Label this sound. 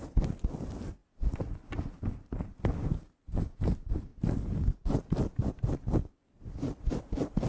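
hair scratching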